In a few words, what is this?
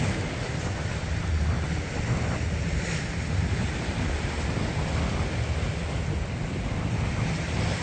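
ocean waves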